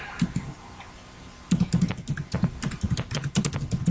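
Computer keyboard typing: a couple of single keystrokes, then a quick, steady run of keystrokes from a little under two seconds in.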